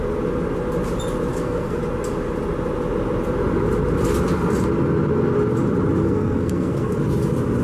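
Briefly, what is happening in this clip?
Cabin noise inside a Mercedes-Benz Conecto G articulated city bus on the move: steady engine and road rumble with a few short rattles and clicks.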